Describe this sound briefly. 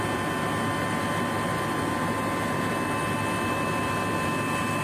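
Helicopter cabin noise: the turbine whine and rotor drone run loud and steady, with a high tone held throughout.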